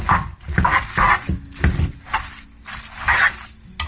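Tongs tossing tagliolini through a creamy egg sauce in a pan: wet squelching strokes about two a second, with an occasional click of the tongs against the pan.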